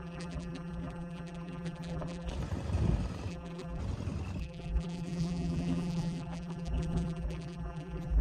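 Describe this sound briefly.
Wind buffeting the microphone over lapping water, a low uneven rumble that swells and eases.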